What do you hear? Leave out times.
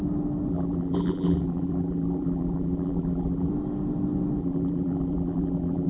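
Steady cabin noise of an Airbus A310-325 taxiing, its turbofan engines at idle: a constant droning hum with a low rumble underneath.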